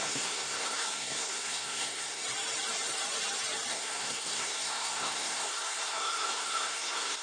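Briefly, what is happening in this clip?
Electric drill in a wooden drill-press stand running and boring into a wooden block.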